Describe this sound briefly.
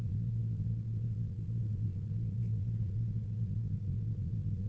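A steady low hum with a faint higher tone above it, unchanging throughout, with no voice.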